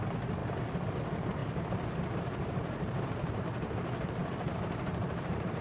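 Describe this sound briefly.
Vibrator and stacker of a corrugated-carton die-cutting line running: a loud, steady, rapid rattle as the vibrating section shakes waste scraps off die-cut cardboard sheets on their way to the stacker.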